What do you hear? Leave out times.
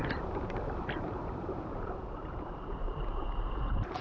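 Mountain stream water heard from underwater.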